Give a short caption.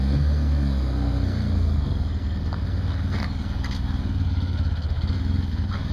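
Motorcycle engine running as the bike is ridden slowly up a steep loading ramp, the revs rising and falling again and again with the throttle.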